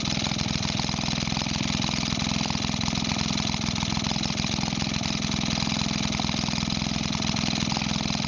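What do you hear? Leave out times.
Maytag Model 72D twin-cylinder two-stroke engine running steadily with a rapid, even beat.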